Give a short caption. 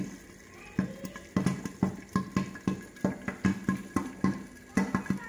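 Corn kernels popping in hot oil and sugar inside a pan covered with a glass lid.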